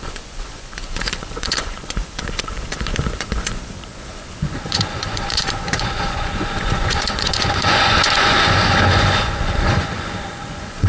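Paraglider launch: sharp crunches and clicks of the pilot's run over loose gravel and stones, mixed with gear rattling. Then wind rushing over the microphone swells as he gets airborne, strongest near the end.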